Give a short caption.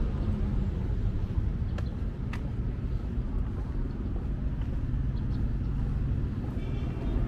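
City street traffic: a steady rumble of vehicles on the road.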